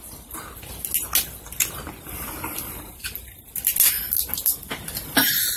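King crab leg shells cracked and snapped apart by hand, a scatter of sharp cracks and clicks, thickest and loudest about four seconds in. Wet mouth sounds come from crab meat being sucked out of the shell, with a short noisy stretch near the end.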